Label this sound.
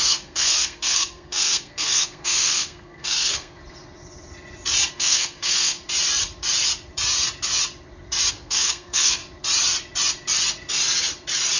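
spray gun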